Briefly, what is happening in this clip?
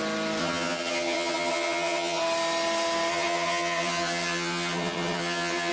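Fiat 128 race car's 1.1-litre four-cylinder engine heard from inside the cabin, running hard at high revs, its pitch climbing slowly.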